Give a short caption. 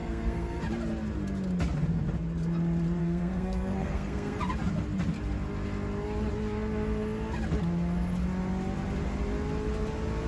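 Subaru GC8 rally car's flat-four engine at full throttle, heard from inside the car on a hill-climb run.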